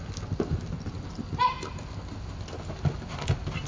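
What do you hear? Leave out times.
A horse galloping a barrel racing pattern on arena dirt.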